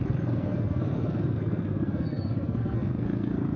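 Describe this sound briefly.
Rusi Korak 110 motorcycle engine running steadily while riding in traffic.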